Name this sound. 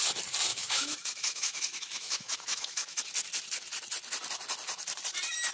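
fish scaling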